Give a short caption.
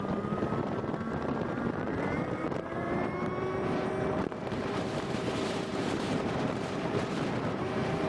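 Mercury Black Max 175 hp V6 two-stroke outboard driving the boat, with wind and water rush. After a sharp click early on.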